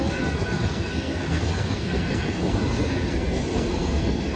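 Freight train cars rolling past close by: a steady, loud rumble and rattle of steel wheels on the rails.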